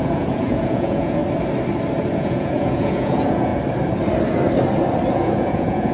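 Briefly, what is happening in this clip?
Commercial gas wok burner running with a loud, steady low rush under a wok of diced meat and chilies being stir-fried. A metal ladle clicks against the wok a couple of times.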